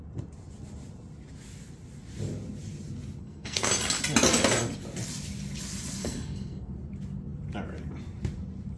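Sponge wiping flour and dough scraps off a kitchen countertop, faint rubbing and scraping. About three and a half seconds in, a louder rush of hissing noise lasts about two and a half seconds.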